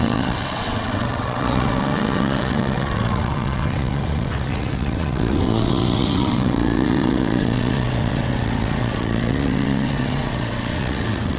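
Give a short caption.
ATV engine running under way, its pitch rising and falling several times as the throttle opens and closes.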